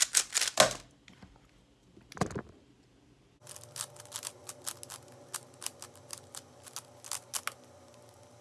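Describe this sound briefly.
Rapid bursts of clicking and clacking from stickered plastic 3x3 speed cubes being turned fast in speedsolves.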